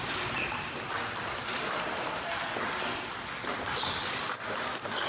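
Table tennis rally: a plastic ball clicking off paddles and the table in a quick, irregular series of sharp pings.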